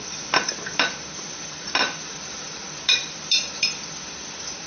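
Metal fork clicking against a glass plate while cutting through a cooked egg: about six clicks, the last three sharper, each with a brief glassy ring.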